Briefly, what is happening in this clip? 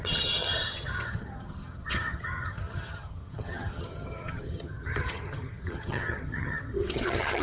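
Crows cawing on and off.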